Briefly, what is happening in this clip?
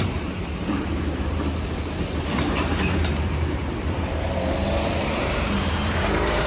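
Road traffic with a heavy vehicle's engine running.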